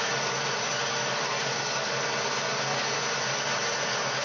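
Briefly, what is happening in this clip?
Steady low hum and hiss of a running machine.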